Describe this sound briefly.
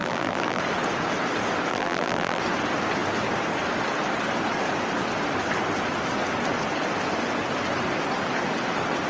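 Heavy rain falling in a steady, even hiss.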